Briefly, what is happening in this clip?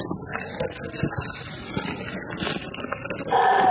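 Rustling and crackling of dry brush and leaves with footsteps on dry ground, as people push through bush, an uneven hissing crackle with many small snaps.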